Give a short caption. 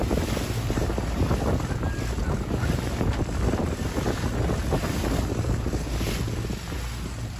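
Wind buffeting the microphone over the steady run of a Mercury outboard motor and the rush of the boat's wake.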